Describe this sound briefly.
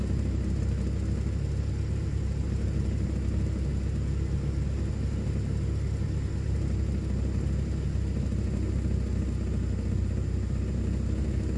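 A steady low rumble.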